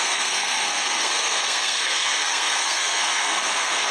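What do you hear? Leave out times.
Small waves washing up over coarse sand at the water's edge and draining back.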